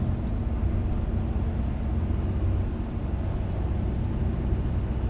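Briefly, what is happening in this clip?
Steady low rumble of engine and road noise heard inside a moving vehicle's cabin.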